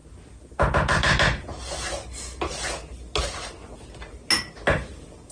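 Wooden spoon stirring and scraping in a cooking pot: a burst of rapid knocking strokes about a second in, then lighter scraping. Two sharp clinks come near the end, the first with a short ring.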